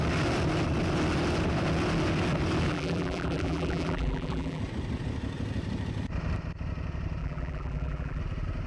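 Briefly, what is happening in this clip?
Motorcycle riding at highway speed, recorded from the bike: a steady engine drone under heavy wind rush on the microphone.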